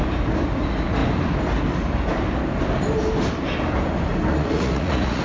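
New York City subway train running past the platform: a loud, steady rumble of steel wheels on rails with repeated clicks over the rail joints and a few short, faint wheel squeals.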